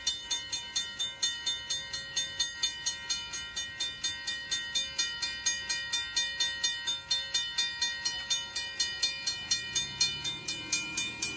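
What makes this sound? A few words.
crossing bell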